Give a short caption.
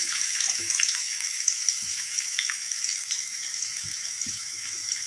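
Chopped onions sizzling in hot oil in an aluminium kadai, a steady hiss with light crackles.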